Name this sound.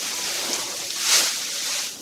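straw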